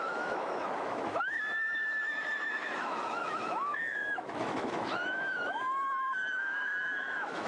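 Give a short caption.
Riders screaming and whooping again and again on a wooden roller coaster: about ten high, held yells over the steady rush of wind and the rumble of the train on the wooden track.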